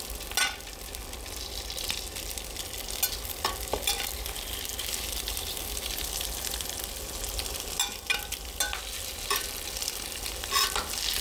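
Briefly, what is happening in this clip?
Pike fillets sizzling in butter in a cast iron pan, with a steady frying hiss and frequent sharp scrapes and taps of a metal utensil against the pan as the fish is moved around.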